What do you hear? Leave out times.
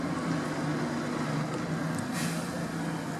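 Street traffic on a wet road: vehicle engines running with a low steady hum, a couple of sharp clicks.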